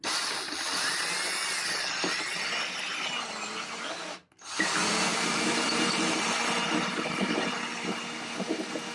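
Cordless drill boring a dowel hole through a wooden patch on a chair leg. It runs in two stretches: it starts about half a second in, stops briefly near the middle, starts again, and cuts off sharply at the end.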